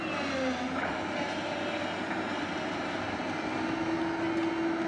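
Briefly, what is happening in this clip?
JCB tracked excavator's diesel engine working under load.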